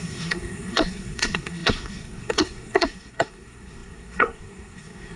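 A tool striking wood: a run of about ten sharp knocks at an uneven pace, bunched over a few seconds, with a last single knock about four and a half seconds in.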